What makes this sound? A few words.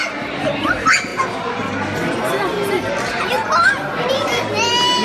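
children's voices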